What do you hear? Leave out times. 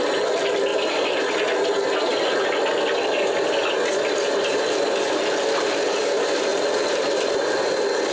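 Steady, loud roar of a commercial wok station's gas burner and extractor, with minced meat sizzling and crackling in hot oil in a carbon-steel wok and the metal ladle scraping and clinking against it.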